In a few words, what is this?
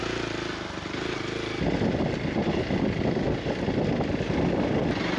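motorcycle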